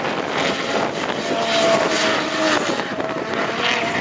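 Two drift cars sliding sideways in tandem, their engines held at high revs over a steady hiss of spinning tyres.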